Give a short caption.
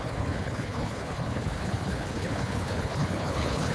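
Ocean surf breaking at the foot of sea cliffs, a steady rushing noise, mixed with wind on the microphone.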